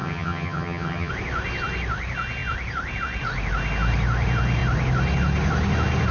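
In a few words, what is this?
construction machinery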